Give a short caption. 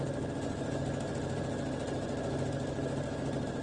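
Electric sewing machine starting up and running at a steady speed, stitching a row of its set stitch pattern through water-soluble film and fabric offcuts.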